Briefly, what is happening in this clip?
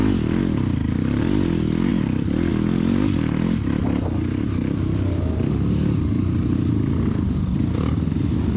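Off-road trail motorcycle engine revving unevenly, its pitch rising and falling as it works.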